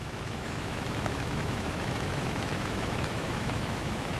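Steady rain: an even hiss of falling rain with scattered small drop ticks.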